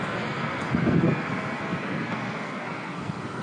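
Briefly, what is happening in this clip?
Wind on the microphone over outdoor background noise.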